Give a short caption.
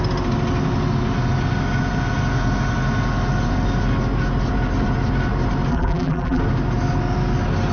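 Skid steer engine running steadily while its bucket spreads and drags fill dirt, with a steady whine over the engine note.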